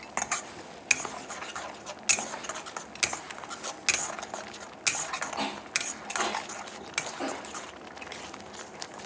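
Metal ladle stirring a thick chili sauce in a metal pan, scraping and clinking against the pan about once a second while the sauce simmers down to thicken.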